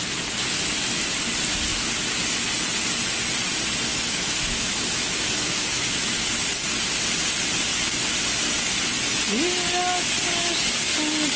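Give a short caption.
Chicken breasts frying in a pan, a steady sizzle.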